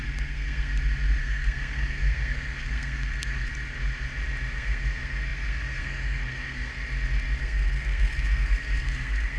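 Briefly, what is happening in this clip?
Snowmobile engine running steadily under way, with a steady high whine over a low rumble and wind buffeting on the microphone.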